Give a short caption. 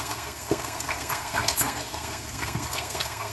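Spoon stirring a curry masala in a pan, with a few light, irregular knocks and scrapes over a low steady hum.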